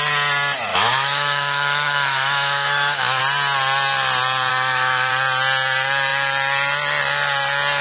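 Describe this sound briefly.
Small Maestro two-stroke chainsaw at full throttle ripping lengthwise through a lamtoro (leucaena) log.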